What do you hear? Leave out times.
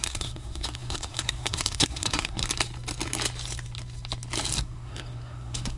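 Clear plastic wrap and plastic card top loaders crinkling and clicking as a stack of sleeved cards is unwrapped and handled.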